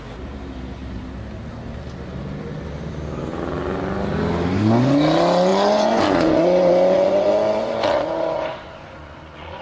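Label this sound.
car exhaust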